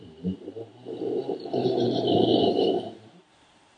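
A pet making a drawn-out, rough throaty noise for about two seconds, loudest in the middle and stopping abruptly, the kind of noise that makes its owner ask whether it is okay.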